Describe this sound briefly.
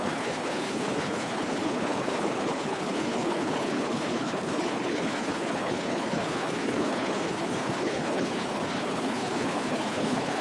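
A brook in flood rushing in a steady whitewater torrent, loud and even throughout.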